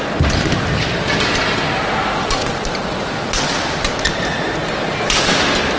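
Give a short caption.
Badminton rally.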